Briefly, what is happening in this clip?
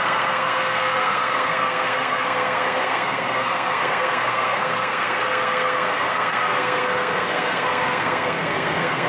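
Light rail car running along the track, heard from inside the passenger cabin: a steady rumble of wheels on rail with a thin, steady whine over it.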